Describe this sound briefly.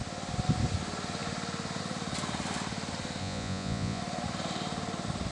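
A small engine running steadily, a low drone at an even pitch.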